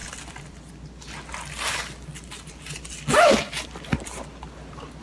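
Rustling and handling noise from a pebbled leather hobo handbag and its plastic wrapping as it is turned over, with the loudest rustle about three and a half seconds in and a small click near the end.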